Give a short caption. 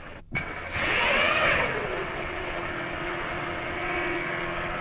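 A motor running steadily.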